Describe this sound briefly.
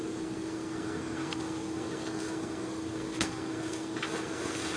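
A steady background hum holding one constant pitch, with a few faint, brief clicks and knocks scattered through it.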